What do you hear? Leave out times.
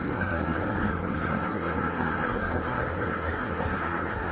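Motorcycle riding in traffic: its engine runs under steady, gusty wind noise on the microphone.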